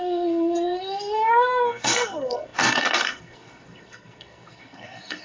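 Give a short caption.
A child's voice imitating a toy plane's engine.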